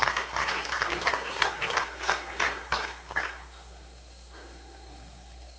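Scattered applause from a small congregation, a few people clapping, dying away about three and a half seconds in. After that there is only quiet room tone with a faint steady electrical hum.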